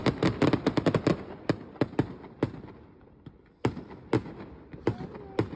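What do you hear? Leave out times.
Fireworks going off.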